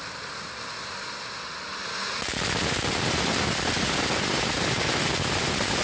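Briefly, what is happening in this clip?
Bright Star ground fountain firework burning: uneven sputters and a few pops as it lights.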